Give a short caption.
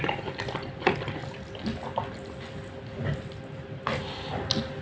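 A person eating chicken biryani by hand: chewing and mouth sounds with scattered small clicks and rustles, over a faint steady hum.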